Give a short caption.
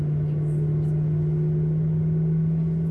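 Boeing 737-800's CFM56 turbofan engines running at taxi power, heard from inside the cabin as a steady low hum.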